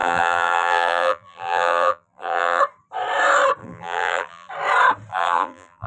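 Aseel broody hen squawking in distress as she is picked up and held: one long squawk, then a string of shorter squawks about every half second.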